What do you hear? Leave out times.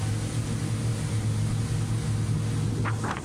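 Sightseeing riverboat's engine running with a steady low hum, with water rushing past the hull.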